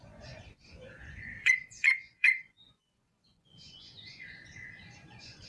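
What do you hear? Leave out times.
Yellow-vented bulbul calling.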